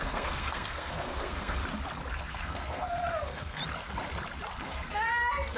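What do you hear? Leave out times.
Horses wading through a swollen, fast-flowing creek, with water splashing and rushing around their legs.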